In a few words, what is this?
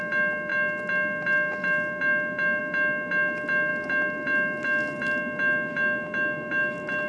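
train horn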